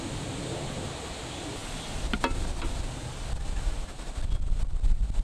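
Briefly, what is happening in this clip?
Strong wind buffeting the microphone.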